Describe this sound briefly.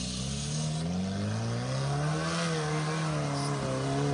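Off-road 4x4's engine idling.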